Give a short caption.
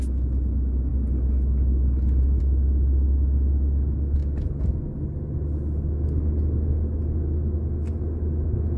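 Car engine and tyre noise heard from inside the cabin while driving: a steady low rumble.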